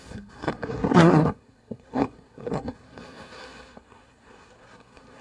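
A paper sheet rustling and scraping as it is handled in front of the microphone, in several short bursts, the loudest about a second in.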